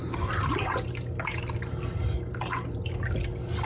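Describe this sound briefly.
Hands scrubbing and swishing soapy water inside a red enamel-lined pot in a stainless steel sink: irregular small splashes and drips, with a few light knocks of the pot against the sink.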